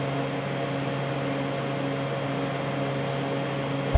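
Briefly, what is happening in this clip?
Steady hum of running factory machinery.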